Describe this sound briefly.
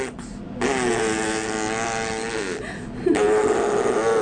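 Baby crying loudly in three long wails with short breaks between, protesting at being offered a bottle: a breastfed baby refusing the bottle.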